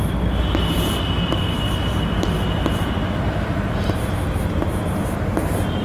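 Chalk writing on a chalkboard: faint scratchy strokes with a few light taps as the chalk meets the board, over a steady low hum.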